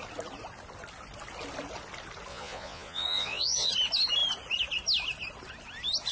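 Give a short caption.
Orange-headed thrush (anis merah) singing.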